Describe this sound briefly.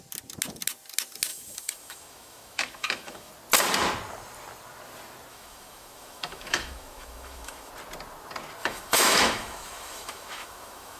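Pneumatic framing nailer firing nails into wooden framing.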